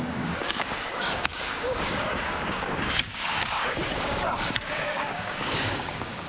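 Ice hockey skates scraping and carving on rink ice, with a few sharp clacks, around a second in and again near the end.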